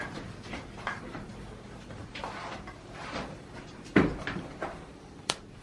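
Scattered knocks, taps and rustles of capuchin monkeys clambering on and handling plastic toys, with one loud thump a little past four seconds in and a sharp click about a second later.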